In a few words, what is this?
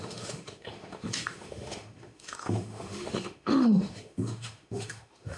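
chewing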